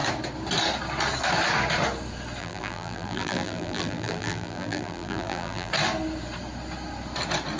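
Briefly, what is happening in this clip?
Komatsu PC70 hydraulic excavator's diesel engine running under load as the bucket digs into crumbly soil, with frequent sharp cracks and scrapes of the bucket tearing through earth and roots.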